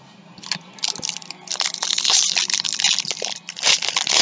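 Foil wrapper of a trading-card pack crinkling and crackling as it is handled and torn open. It starts about two seconds in and is loudest at the very end.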